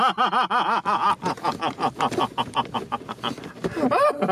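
A man cackling: a fast run of high "ha-ha-ha" laughs, about six a second, that breaks after a second and a half into choppier, ragged laughter.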